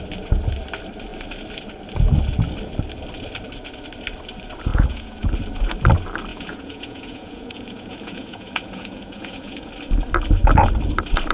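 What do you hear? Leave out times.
Underwater sound picked up through a camera housing: a faint crackling hiss with scattered sharp clicks and low knocks, thickest in two bursts.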